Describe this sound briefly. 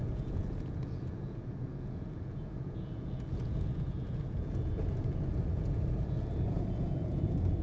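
Steady engine and road rumble from driving in dense city traffic.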